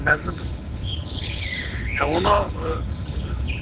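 A man talking, with small birds chirping in the background: short high phrases about a second in and again near the end.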